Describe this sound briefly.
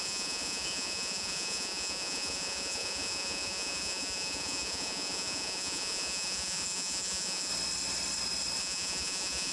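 Haas ST-10 CNC lathe with its spindle running: a steady high electric drive whine over a low hum.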